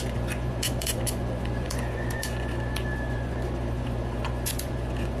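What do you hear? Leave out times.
Small sharp plastic clicks and taps at irregular intervals as flathead screwdrivers pry at the stiff latching tabs of a Yamaha YZ250F fuel pump assembly, over a steady low hum.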